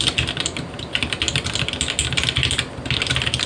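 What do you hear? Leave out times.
Continuous typing on an XD75RE ortholinear mechanical keyboard fitted with lubed Gateron Yellow linear switches on 62 g springs and GMK keycaps: a dense, steady stream of keystroke clacks.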